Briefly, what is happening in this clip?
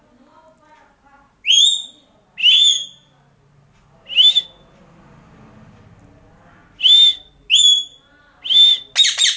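Indian ringneck parakeet whistling: short high whistled notes, in ones, twos and threes.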